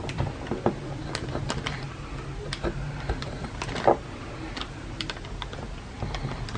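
Scattered light clicks and scrapes of a serrated knife scoring X marks into chestnut shells on a wooden cutting board, with the nuts tapping on the board; one louder knock about three and a half seconds in.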